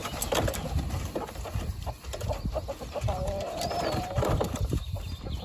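Hens coming out of a coop, hopping down its wooden ramp with wing flaps and scattered knocks of feet on the boards. About halfway through, one hen gives a drawn-out, wavering call lasting about a second.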